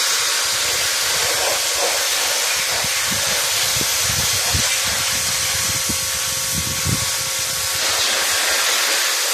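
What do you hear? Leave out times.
Pressure washer spraying: a steady hiss of the water jet hitting the slats of a wooden garden table, over a faint steady whine.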